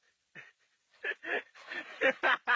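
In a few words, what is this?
laughter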